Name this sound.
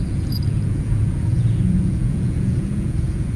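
ambient noise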